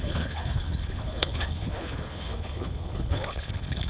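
Steady low rumble of a charter fishing boat's engine running, with faint voices of other anglers over it.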